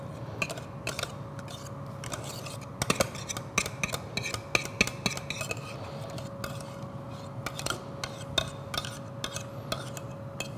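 A metal spoon clinking and scraping irregularly against a stainless steel bowl while thick ashta cream is scooped out, over a faint steady hum.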